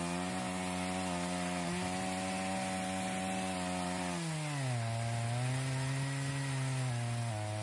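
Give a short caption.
Dolmar 120si 68cc two-stroke chainsaw on an Alaskan mill with a 24-inch bar, running at full throttle while ripping a slab lengthwise from a log.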